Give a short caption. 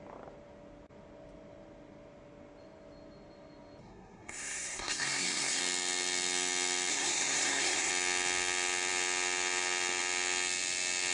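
AC TIG welding arc on aluminium.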